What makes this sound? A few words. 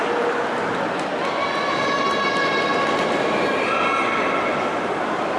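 crowd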